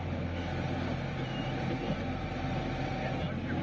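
Coast Guard boat's engines running with a steady low drone, heard from inside the boat's cabin.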